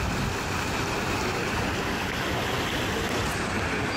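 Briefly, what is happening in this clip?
Steady rushing noise of outdoor ambience, like flowing water.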